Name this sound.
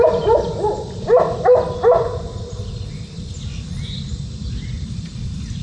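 lake ambience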